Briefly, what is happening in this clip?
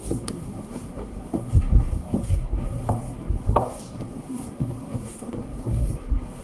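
Hands kneading a minced-meat kofta mixture in a glass bowl: irregular soft thuds with occasional light knocks against the glass.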